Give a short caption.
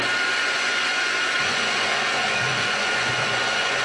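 A small CNC milling machine's spindle runs steadily as its cutter machines an aluminium control-panel plate, giving a steady whine over a dense hiss. Short low hums come and go underneath.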